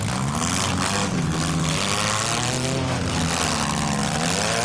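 Engines of several front-wheel-drive compact demolition derby cars running and revving at once, their pitches rising and falling over one another.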